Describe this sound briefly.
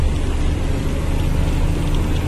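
Truck engine running steadily under load, heard inside the cab, with tyre noise on a wet road.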